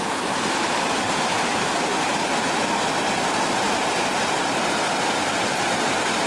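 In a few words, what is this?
stream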